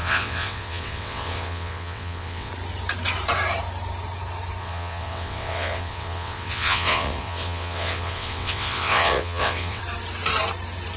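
Metal spoon stirring and scraping makhaddi halwa, semolina frying in ghee, around an iron wok: a soft frying sizzle with irregular scrapes of the spoon on the pan, the loudest about 6.5 and 8.9 seconds in. A steady low hum runs underneath.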